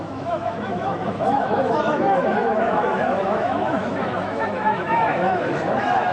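Several voices talking over one another in indistinct chatter, growing louder about one and a half seconds in.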